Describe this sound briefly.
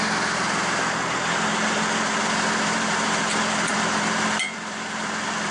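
A diesel engine idling steadily.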